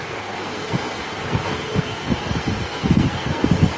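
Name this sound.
clay modelling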